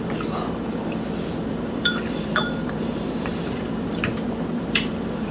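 A metal fork clinking lightly against ceramic bowls about six times. The two sharpest clinks, about two seconds in, ring briefly.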